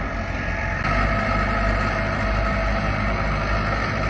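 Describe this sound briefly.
Small aircraft tug's engine running steadily as it moves a Hawker Hurricane on a tow bar, with a steady whine over a low rumble.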